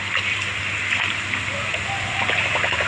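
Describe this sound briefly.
Small splashes and drips of water as a fishing lure is dangled and dipped at the water's surface, a few sharp plips standing out over a steady hiss.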